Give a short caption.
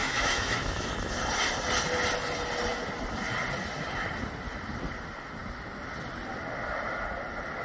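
Airbus A320neo's jet engines as the airliner lands: a loud jet rush with steady high whining tones. It fades as the plane rolls away down the runway.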